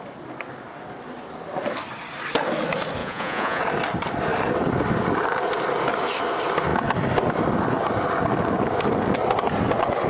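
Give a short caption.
Skateboard wheels rolling on concrete with a steady loud roll, broken by sharp clacks of the board popping and landing tricks.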